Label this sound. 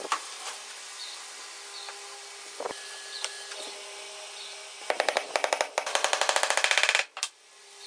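drill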